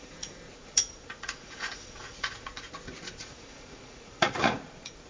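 Small clicks and taps of glass labware being handled as a glass pipette is held in a glass Erlenmeyer flask. A louder brief handling noise comes near the end, followed by sharper glassy clinks.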